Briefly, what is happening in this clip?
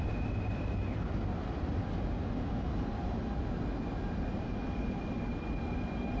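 A steady train hum with a held mid tone from a regional electric multiple unit at the platform.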